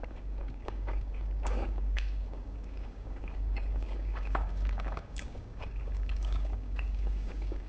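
Close-miked chewing of a mouthful of sticky rice in durian coconut-milk sauce: soft, wet mouth clicks and smacks scattered throughout, over a steady low rumble.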